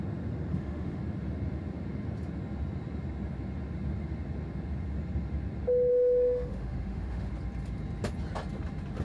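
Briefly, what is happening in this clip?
Airliner cabin noise: a steady low rumble.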